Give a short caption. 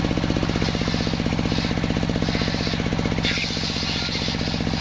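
Bench-mounted circular saw running with a steady drone while ripping salam wood into planks. Each pass through the wood adds a high hissing whine.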